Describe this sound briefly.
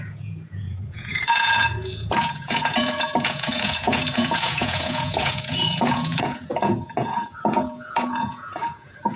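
Cashews frying in hot ghee in an aluminium kadai.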